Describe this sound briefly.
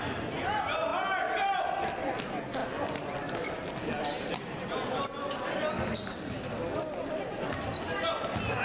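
Basketball game play on a hardwood gym court: the ball bouncing as it is dribbled.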